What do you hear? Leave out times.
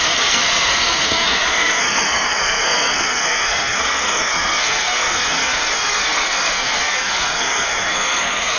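Small gas jet torch burning with a steady hiss, its blue flame blasting against an aluminium drink can.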